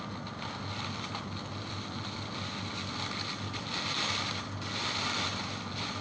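Plastic oven roasting bag crinkling and rustling as it is untied and pulled open, loudest a little past halfway through, over a steady low hum.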